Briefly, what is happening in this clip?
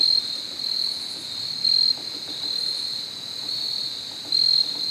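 Crickets chirping in a steady high trill.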